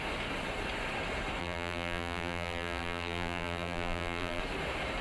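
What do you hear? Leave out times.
Heavy tunnelling machine running: a dense, steady mechanical noise.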